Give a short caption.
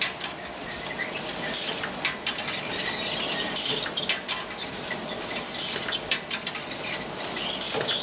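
Automatic sugar cone baking machine running: a steady clatter of many small clicks and rattles from its moving parts, over a faint steady hum.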